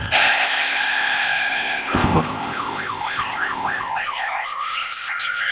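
A sustained screech with a steady high pitch for about two seconds, then an emergency vehicle siren: a fast yelp of about four sweeps a second, changing a little past four seconds in to a slow rising wail.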